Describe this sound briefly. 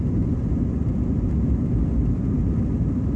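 Airbus A320's CFM56-5B jet engines at high thrust for takeoff, heard inside the passenger cabin as a steady, loud, low rumble with a faint whine.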